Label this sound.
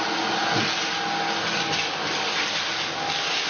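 vacuum cleaner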